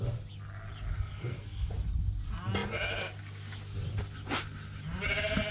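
A large flock of sheep bleating, with a few loud bleats standing out over fainter ones, the longest near the end.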